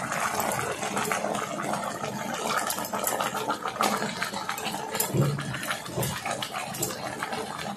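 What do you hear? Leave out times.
Mashed greens and potato sticks cooking in a kadai, a faint steady sizzle and bubbling with small clicks and scrapes of a metal spatula.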